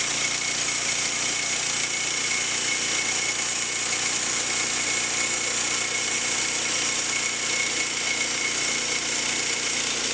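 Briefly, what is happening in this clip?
Woodland Mills HM122 portable bandsaw mill running steadily under load, its engine driving the band blade through a pine log as the saw head is pushed along the cut.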